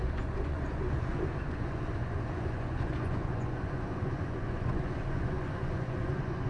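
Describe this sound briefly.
Detroit diesel engine of a Western Star truck running under load, heard from inside the cab while driving, its low note changing in steps as the truck moves through the gears of its Eaton Fuller 18-speed gearbox.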